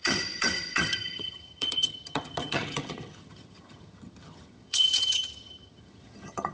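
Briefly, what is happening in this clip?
Hammer blows and ringing metal clanks as the driveshaft yoke is knocked loose and worked off the power divider's input shaft.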